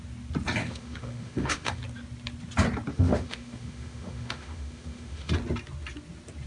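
Tonkinese kittens playing and scrambling: scattered light taps, thumps and scratches from their paws and claws on soft bedding, coming at irregular moments, with a faint steady low hum underneath.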